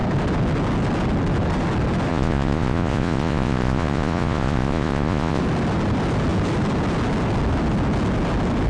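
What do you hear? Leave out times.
Loud, steady wind buffeting on the microphone of a camera mounted on an electric scooter riding along a road at speed.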